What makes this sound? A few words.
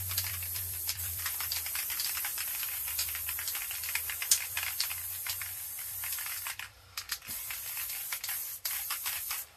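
spray paint can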